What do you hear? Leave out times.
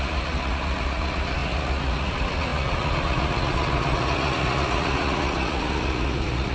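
John Deere 4955 tractor's six-cylinder turbo diesel engine running under way, pulling a planter past at close range.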